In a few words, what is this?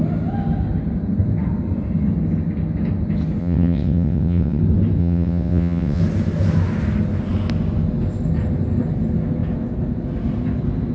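machine hum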